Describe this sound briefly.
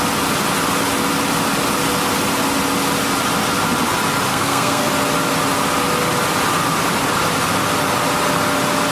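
A 30-ton-per-day millet milling line running.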